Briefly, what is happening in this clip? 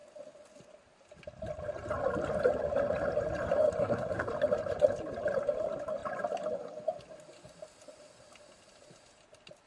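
Scuba diver's exhaled air bubbling out of a regulator, heard underwater.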